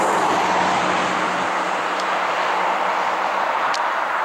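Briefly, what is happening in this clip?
Lockheed P-2V Neptune air tanker passing low overhead: the drone of its two radial piston engines and propellers.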